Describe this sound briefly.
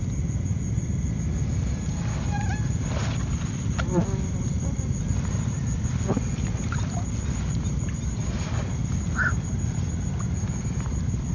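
Night insects trilling steadily in a high, pulsing chorus, with a few sharp clicks and rustles from the net and plants being handled in the water.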